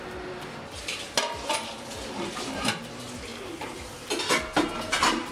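Metal spoon scraping and clinking against a steel kadai while stirring a thick prawn curry; the sharp scrapes start about a second in and come in quick clusters near the end.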